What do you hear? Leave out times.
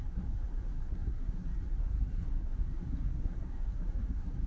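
Car driving along city streets: a steady low rumble of road and engine noise.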